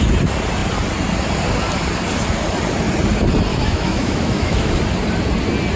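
Steady rush of river water pouring over a low concrete weir, with wind gusting on the microphone a couple of times.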